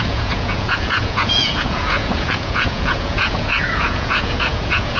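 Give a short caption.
A dog playing with a basketball in a dirt pen.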